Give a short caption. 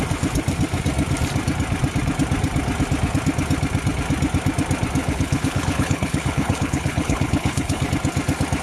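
Small motorized fishing boat's engine running steadily, with a fast, even firing pulse and no change in speed.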